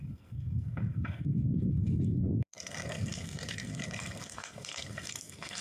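Wind buffeting the microphone in a gusting low rumble for about three seconds. Then a sudden cut to the crackling of dry leaves and undergrowth burning in a ground fire.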